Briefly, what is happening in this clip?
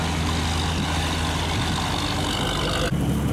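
A barge's engine running steadily with a low hum, under a steady rushing noise.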